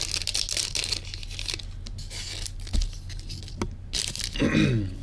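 Foil trading-card booster pack torn open by hand, its wrapper crackling and crinkling, most densely in the first two seconds.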